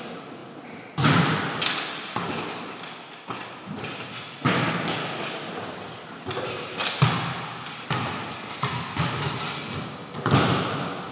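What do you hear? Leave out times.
Basketballs bouncing on a hardwood gym floor and striking the rim and backboard.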